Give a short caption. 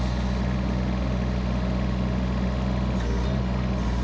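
Kubota U25 mini excavator's small three-cylinder diesel engine running steadily with a low, even drone while the boom and thumb work under hydraulic load.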